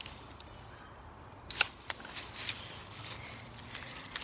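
Rustling and crunching of dry leaves and twigs underfoot, with a couple of sharp cracks about two seconds in.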